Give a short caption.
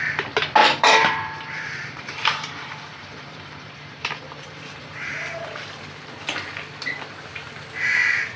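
Crows cawing several times, each a short hoarse call.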